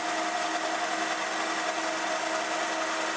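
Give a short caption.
Profiling lathe turning a mountain cherry cup blank while its tool bit cuts out the inside: a steady machine hum with a hiss of cutting.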